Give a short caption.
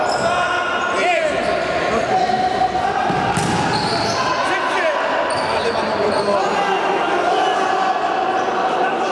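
Futsal being played on an indoor court: the ball being kicked and bouncing on the floor amid players' shouts, all echoing in a large sports hall.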